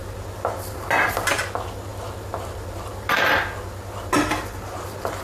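A spatula scraping and knocking against a pan while stirring thick suji halwa: a few separate scrapes and clanks, the loudest a little past halfway.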